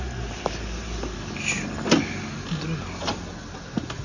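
Motorbike engine idling, with clothing rustle and a few sharp knocks from the handheld phone, the loudest near the end.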